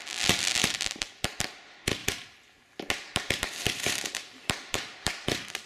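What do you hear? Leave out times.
Backyard consumer fireworks going off: a rapid string of sharp pops and crackles with hissing.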